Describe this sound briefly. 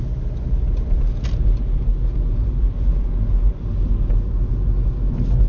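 Inside the cabin of a Seat Ibiza with the 1.6 TDI diesel engine while driving on a wet road.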